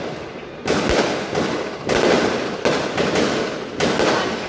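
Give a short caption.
Fireworks going off in quick, irregular succession: many sharp bangs and cracks.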